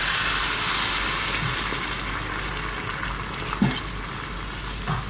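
Water poured from a saucepan into a hot pan of oil-fried basmati rice and whole spices, sizzling strongly at first and dying down as the water covers the rice. There are a few light knocks near the end.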